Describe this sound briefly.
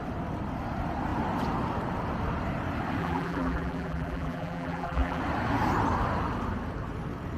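Steady road traffic noise from passing cars, with wind rushing on the microphone of a moving bicycle.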